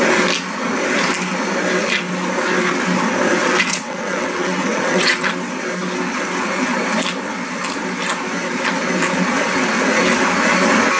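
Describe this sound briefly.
Stick blender running steadily in a crock pot of thick, hot soap batter of oils and lye, its motor humming, with sharp clicks here and there. The batter is thickening toward a mashed-potato consistency from the stearic acid in it.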